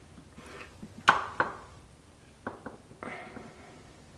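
A metal teaspoon clinking and scraping against the inside of a glass jar as it digs into the solidified fat layer on bone broth: one sharp clink about a second in, then a few softer knocks.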